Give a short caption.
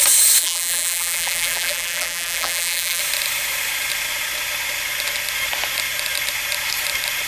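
Compressed air hissing at a portable air compressor's pressure regulator as the regulator is opened and turned up to about 60 psi.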